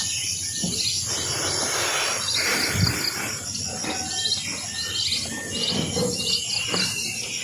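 Insects chirping in short, high, repeating pulses over faint rustling, with a soft low thump about two and a half seconds in.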